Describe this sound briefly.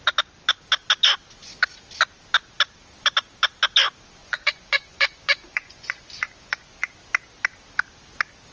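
Red-legged partridge calling.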